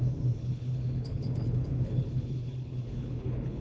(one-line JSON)
{"description": "broken glass in railway tunnel", "latitude": "53.56", "longitude": "9.96", "altitude": "14", "timezone": "Europe/Berlin"}